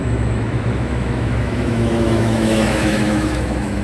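Motor traffic: a steady low engine hum, with a vehicle passing and swelling briefly a little past halfway.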